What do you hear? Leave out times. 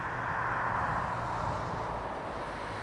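Amtrak Piedmont passenger train hauled by EMD F59PH diesel locomotives approaching and passing at speed.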